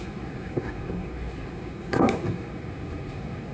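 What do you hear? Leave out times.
Chef's knife chopping garlic cloves on a plastic cutting board.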